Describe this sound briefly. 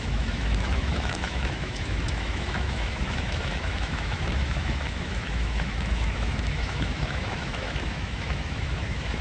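Steady rain falling, with a low rumble underneath.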